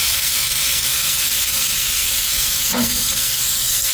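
Thin seasoned beef steaks sizzling steadily on a hot stovetop griddle as raw slices are laid on, with a sharp click about three seconds in and the sizzle swelling near the end as another slice goes onto the metal.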